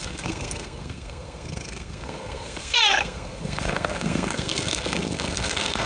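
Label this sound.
cat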